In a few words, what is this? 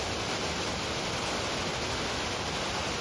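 river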